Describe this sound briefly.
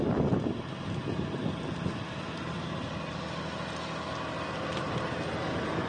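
John Deere 8RX 410 tracked tractor's diesel engine running under load as it pulls a slurry tanker and strip-till rig past at close range.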